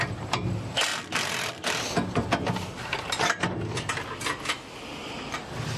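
Cordless power driver running in several short buzzing bursts as it spins bolts off a Bush Hog 3008 mower's slip clutch, with sharp metal clicks from tools and parts in between.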